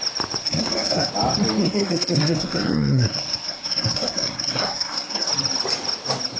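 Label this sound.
insect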